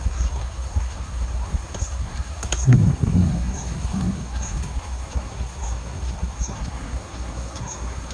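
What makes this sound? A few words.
bird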